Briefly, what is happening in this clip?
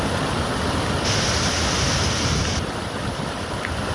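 Steady rush of floodwater pouring over and below a river weir, mixed with low wind buffeting on the microphone.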